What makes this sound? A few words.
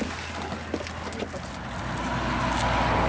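car engine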